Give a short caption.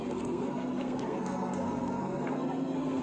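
JCB 3DX backhoe loader's four-cylinder diesel engine running steadily under hydraulic load while the backhoe digs, its pitch shifting slightly now and then. A few sharp knocks come from the bucket working the stony murum soil.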